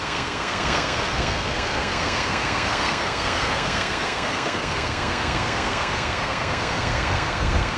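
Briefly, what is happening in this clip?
Rough sea waves breaking and rushing, with wind buffeting the microphone.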